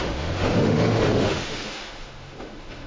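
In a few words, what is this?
truck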